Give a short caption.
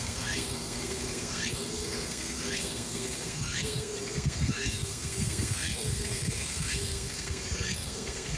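Insects calling in woodland.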